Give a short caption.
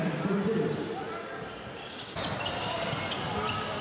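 Live game sound from an indoor basketball court: voices of players and spectators talking and calling out.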